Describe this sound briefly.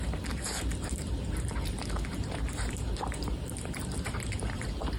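A cat eating wet cat food from a plate: quiet chewing and licking, heard as many small irregular wet clicks.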